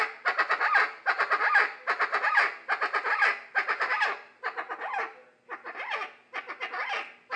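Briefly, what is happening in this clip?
Chachalaca (guacharaca) calling.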